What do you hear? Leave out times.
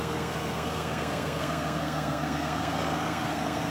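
Diesel tractor engine running steadily under heavy load while pulling a five-shank subsoiler through the ground, with the sound of the shanks tearing through the soil.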